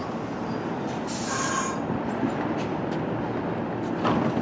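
New York City Subway 1 train of R62A cars, steady rumble close by, with a short high-pitched squeal about one and a half seconds in and a sharp click near the end.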